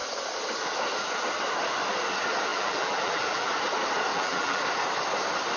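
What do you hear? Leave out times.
Keikyu electric commuter trains running past close by on the line.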